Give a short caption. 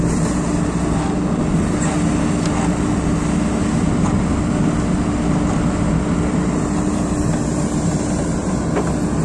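JCB 3DX backhoe loader's diesel engine running steadily at working speed while the backhoe arm digs and swings.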